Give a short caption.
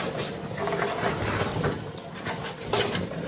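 A litter of puppies whimpering and squeaking in short pitched cries amid steady scrabbling and clicking of paws against a plastic playpen.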